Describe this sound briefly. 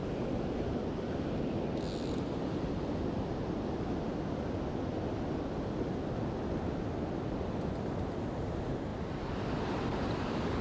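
Turbulent river water rushing steadily over rapids, a loud, even rush.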